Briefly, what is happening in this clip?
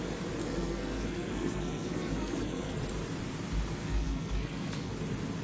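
Steady low rumbling background noise.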